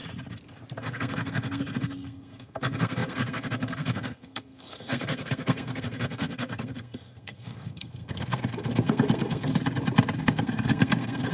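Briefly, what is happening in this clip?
Small tool scratching the gold coating off card-sized scratch-off cards, in runs of quick scraping strokes broken by short pauses.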